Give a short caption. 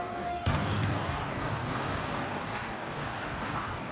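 Ice hockey play heard from the stands: a steady hum of arena and crowd noise, broken by sharp cracks of puck and sticks against the boards.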